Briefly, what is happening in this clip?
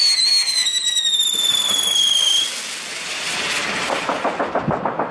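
Funke Tornado Wirbel flying-saucer firework whistling as it lifts off and climbs.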